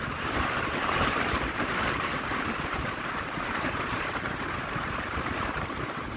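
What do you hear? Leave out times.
Steady rush of wind and road noise from a vehicle travelling at speed along a highway, with a low rumble underneath.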